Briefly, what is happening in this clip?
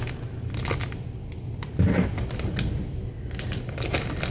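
Paper and cardboard rustling and crinkling, with scattered light clicks and taps, as the pieces of a paper craft kit are handled and lifted out of a cardboard box.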